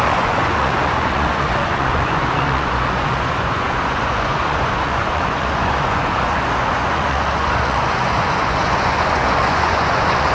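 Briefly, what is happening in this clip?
Fountain jets splashing into a stone basin, a steady rushing spatter of water, over a low rumble of city traffic.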